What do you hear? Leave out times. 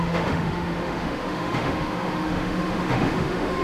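Toyama Chiho Railway 14760-series electric train running, heard from inside the car.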